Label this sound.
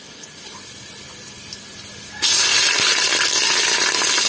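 frying food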